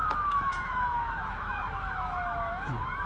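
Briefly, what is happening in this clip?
Several police sirens sounding at once, overlapping.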